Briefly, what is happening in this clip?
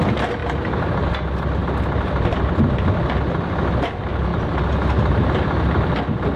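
Scania R500 timber truck's V8 engine running steadily while its crane loads logs, with irregular hard knocks as logs are dropped onto the load.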